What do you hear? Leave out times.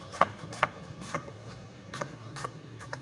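Chef's knife slicing a round gourd (tinda) on a wooden cutting board.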